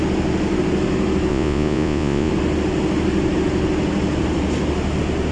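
Steady mechanical hum of workshop background noise, a constant hiss with a low drone; a higher tone in the hum fades out about three and a half seconds in.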